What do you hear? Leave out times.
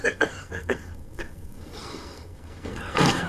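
A man coughing in several harsh bouts.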